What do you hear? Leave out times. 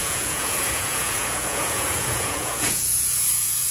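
Spray foam gun hissing as it sprays polyurethane foam insulation.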